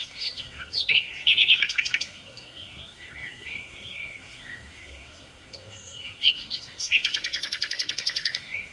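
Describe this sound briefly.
Songbirds singing.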